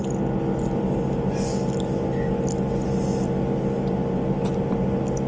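Close-miked eating: soft chewing and a few small wet, squishy mouth noises and clicks, over a steady low electrical hum.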